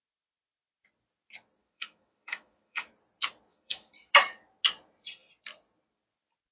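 Close-miked chewing of crisp food: about ten crunches at roughly two a second, starting about one and a half seconds in and stopping a little after six.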